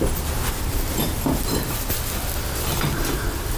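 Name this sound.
footsteps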